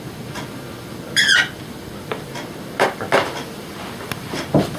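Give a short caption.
Pet parrot chirps from a budgie and cockatiel.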